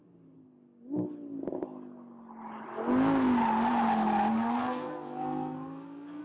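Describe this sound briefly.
Audi R8 prototype's V10 engine at speed, its pitch rising and falling as it accelerates and shifts.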